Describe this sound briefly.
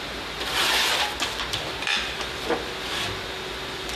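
Small handling noises at a cluttered work desk.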